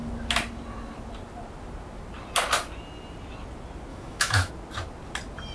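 Camcorder's cassette compartment being opened and a tape cassette lifted out: a handful of sharp plastic clicks and snaps, the loudest about two seconds in and about four seconds in, with smaller ticks after.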